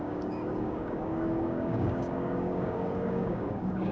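Car engine accelerating, its pitch rising steadily for about three and a half seconds and falling back near the end.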